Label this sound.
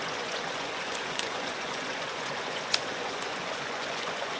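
classifier sieve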